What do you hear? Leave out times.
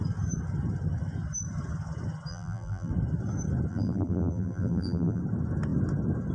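Motorcycle riding along a road: its engine running steadily under heavy wind rush over the microphone.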